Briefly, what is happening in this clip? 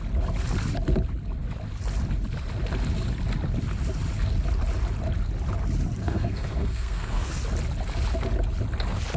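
Wind buffeting the microphone over the splashes of a double-bladed kayak paddle dipping into the sea, stroke after stroke, with water washing against the hull.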